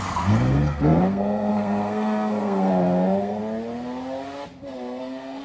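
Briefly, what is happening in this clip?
BMW M3 E36 rally car's straight-six engine revving hard as it goes through the junction.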